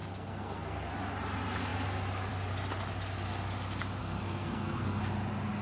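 Motor vehicle engine running with a steady low rumble; a higher engine tone joins in during the last couple of seconds.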